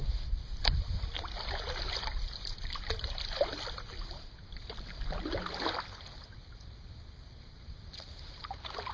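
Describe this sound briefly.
Kayak paddling.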